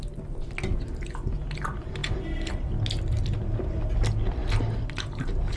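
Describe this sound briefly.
Close-miked eating sounds: wet, sticky squelching and crackling of fingers mixing rice into oily curry on a steel plate, with chewing and lip smacks.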